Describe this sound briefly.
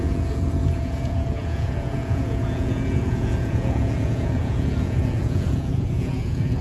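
A car engine running steadily close by, a low, even rumble, with crowd voices faintly in the background.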